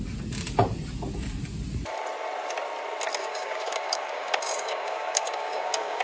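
Light clicks and knocks of items being handled and moved on an office desk as it is wiped down, over a steady hum. There is a short hiss about four and a half seconds in.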